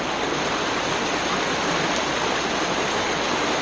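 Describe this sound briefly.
Fast, shallow river water rushing and churning over rocks and past fallen logs: a steady, even rush.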